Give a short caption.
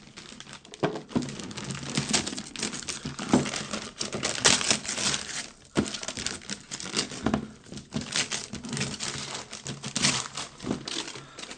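Gift wrapping paper being torn and crumpled as a present is unwrapped, in a busy run of irregular rips and crinkles.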